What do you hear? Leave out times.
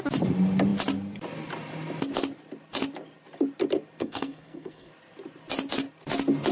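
Pneumatic nail gun driving brads into thin wooden strips: sharp snaps at irregular intervals.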